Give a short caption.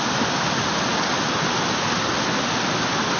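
Fast, shallow woodland beck rushing and cascading over mossy boulders: a steady, unbroken rush of white water.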